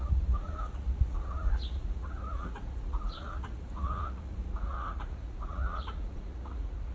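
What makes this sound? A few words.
chicken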